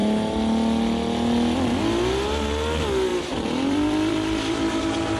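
Car engine running at high revs, its pitch climbing with two brief sharp dips, about one and a half and three seconds in.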